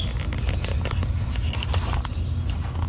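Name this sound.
bird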